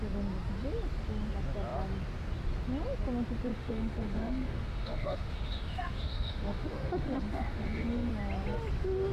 Seneffe, the Castle - Le Chateau de Seneffe.
A lot of wind, an exhibition in the park.
19 June, ~17:00